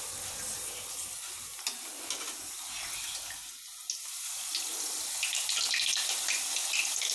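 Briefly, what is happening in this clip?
A puri deep-frying in hot oil in a steel kadai on full flame.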